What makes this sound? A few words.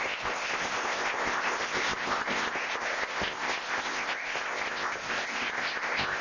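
audience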